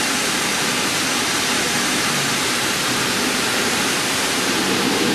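AWS58 quarantine waste steriliser running its automatic treatment cycle as it heats toward sterilising temperature: a steady, loud rushing hiss of machinery.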